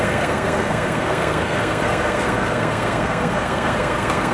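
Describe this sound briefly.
City transit bus pulling in to the curb and standing with its engine running, over steady street traffic.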